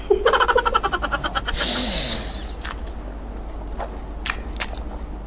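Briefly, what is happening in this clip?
A man's short laugh.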